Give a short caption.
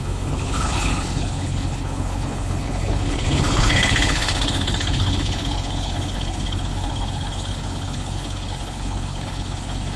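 JCB 3DX backhoe loader's diesel engine running steadily near idle while the backhoe works.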